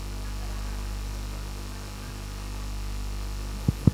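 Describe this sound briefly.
Steady electrical mains hum through a sound system.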